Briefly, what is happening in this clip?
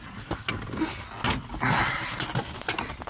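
Plastic rear side trim panel of a Peugeot 206cc being prised off.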